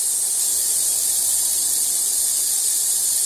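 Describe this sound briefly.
Compressed-air blow nozzle hissing steadily into the drain plug hole of a Ford Powershift 6DCT450 dual-clutch transmission, blowing out accumulated muck and dark residual oil.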